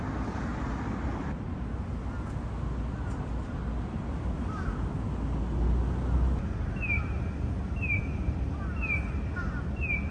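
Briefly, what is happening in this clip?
Steady city street noise.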